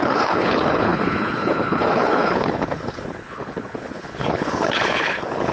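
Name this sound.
wind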